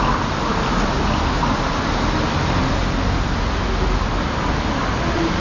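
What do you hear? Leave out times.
Steady road traffic: cars passing with a continuous low rumble and no breaks.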